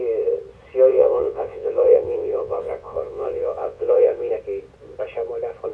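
Speech only: a caller talking steadily over a telephone line, the voice thin and narrow like a phone call.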